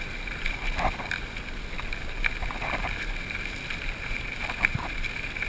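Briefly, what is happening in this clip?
Mountain bike riding down a rough dirt trail.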